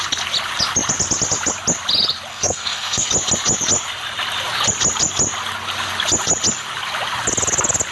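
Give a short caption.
Kolibri ninja sunbird chirping and twittering in quick, high-pitched phrases.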